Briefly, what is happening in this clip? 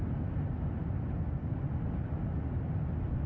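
Airliner jet-engine drone: a steady, unchanging low rumble.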